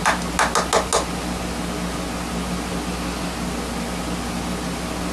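Five quick, sharp taps within about a second, typical of a makeup brush tapped against an eyeshadow palette after dipping into the powder. Then only a faint, steady low hum.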